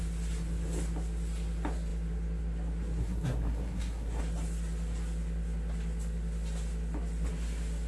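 Steady low hum of a room air conditioner, with a few light knocks and rubs scattered through it from hands working on a person on a padded massage table.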